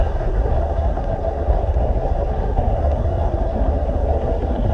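Dual-sport motorcycle engine idling steadily, an even, unchanging run with no revving.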